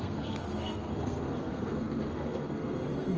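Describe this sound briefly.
Gurdeep 527 combine harvester's diesel engine idling steadily.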